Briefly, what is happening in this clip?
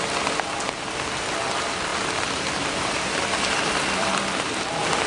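Steady rain falling on broad lotus leaves, with a few sharper single drop hits standing out.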